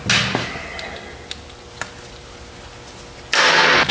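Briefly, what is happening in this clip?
Milwaukee cordless impact wrench in repeated short bursts, hammering and spinning out the suspension bolts on an ATV's rear hub carrier, with clanks of metal parts between the bursts.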